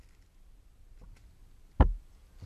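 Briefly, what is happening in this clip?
Squishy toys in plastic bags being handled and set down on a pile.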